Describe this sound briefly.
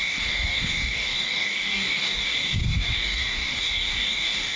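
Night insects trilling steadily in a continuous high drone.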